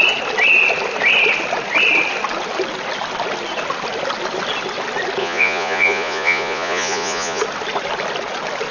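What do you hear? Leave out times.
Running water rushing steadily, with birds chirping over it.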